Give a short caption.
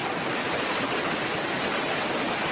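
Rapids of a shallow, rocky river rushing steadily over stones: a loud, even rush of water.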